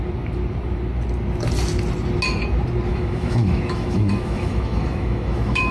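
A spoon clinking against a ceramic bowl of stew, twice, once about two and a half seconds in and again about five and a half seconds in.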